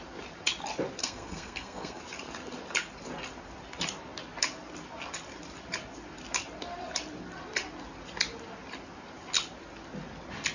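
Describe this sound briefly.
Close-miked eating sounds of a person eating butter naan with kadhai paneer and dal makhani by hand.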